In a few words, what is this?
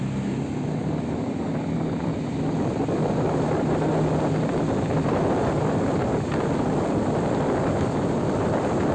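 jet ski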